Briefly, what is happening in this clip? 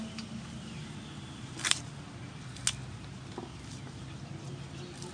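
Water hyacinth stems snapped and torn by hand.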